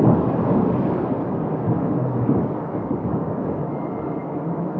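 Rumble and rattle of a New York City subway car heard from inside, growing gradually quieter as the train slows into a station.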